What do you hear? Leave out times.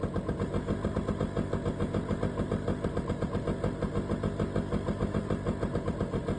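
1991 Honda EZ90 Cub's small single-cylinder four-stroke engine idling steadily after a cold start, an even run of exhaust pulses with no change in speed.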